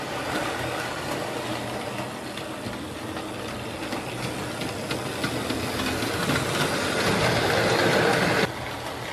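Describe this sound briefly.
Hornby Dublo model tank engine running on the layout: electric motor whirring and wheels and wagons rattling over the track, the sound resonating through a hollow baseboard. It grows louder as the train comes close.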